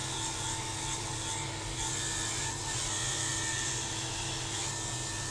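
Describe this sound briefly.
Electric hair clippers buzzing steadily as they shave off long head hair and a beard, the pitch shifting slightly as the blades bite into the hair.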